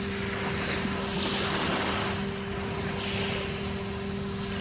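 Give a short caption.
Small waves washing onto a sandy beach, the surf swelling and easing in irregular surges, over a steady low hum.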